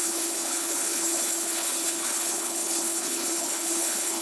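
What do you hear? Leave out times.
TIG welding arc on stainless steel.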